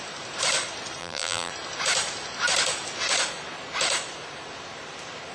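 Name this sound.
airsoft gun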